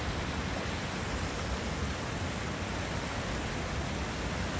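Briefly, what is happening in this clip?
River water pouring over a concrete weir, a steady rush of falling and running water.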